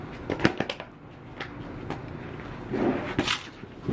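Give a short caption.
Rubber-backed coir doormat being handled on a concrete porch.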